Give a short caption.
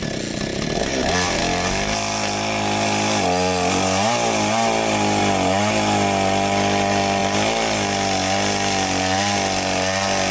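Spear & Jackson SPJS4546 petrol chainsaw's two-stroke engine running at low speed.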